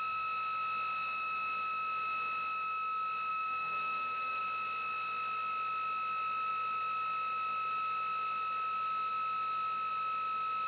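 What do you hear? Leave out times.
Prototype ReGenX generator test rig, an electric prime-mover motor spinning the generator at high speed, giving a steady high-pitched whine.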